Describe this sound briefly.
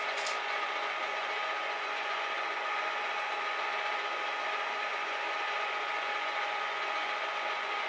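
Metal shaper running with a steady mechanical drone of its motor and gear drive, holding several fixed tones, with a few faint light clicks.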